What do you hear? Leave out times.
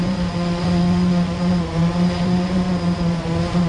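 Quadcopter drone's electric motors and propellers humming steadily close to the microphone.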